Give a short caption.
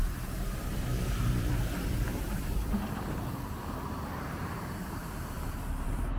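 Heavy diesel truck engine idling steadily, a low hum, with road traffic passing by.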